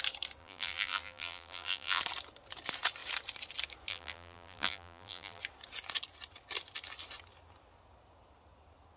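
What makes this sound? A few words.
rustling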